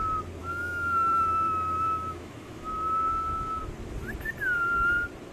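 Indian ringneck parakeet whistling: a held whistle ends under half a second in, then two long level whistles follow with short gaps between them. Near the end a quick upward chirp leads into a last whistle that drops slightly and holds.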